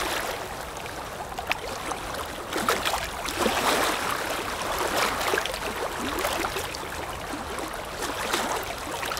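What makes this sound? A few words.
lake water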